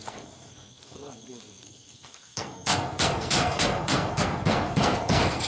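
Rapid hammer blows, about three a second, that start about two and a half seconds in and stay loud and even. Faint voices come before them.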